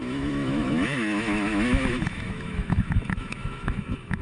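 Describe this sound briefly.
Dirt bike engine revving hard as it is ridden at speed, its pitch climbing and dropping back over and over.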